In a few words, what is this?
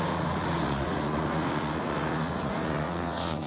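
motorcycle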